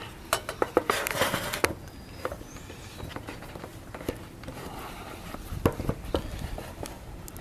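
Handling noise at close range: scattered light clicks and knocks of metal parts being moved about, with a denser rustling clatter about a second in and a couple of duller knocks near the end.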